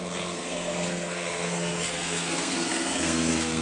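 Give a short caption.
Single-engine piston propeller training plane flying overhead.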